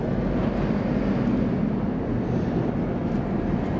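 Steady low rushing noise of wind buffeting the microphone, over rain falling on wet pavement.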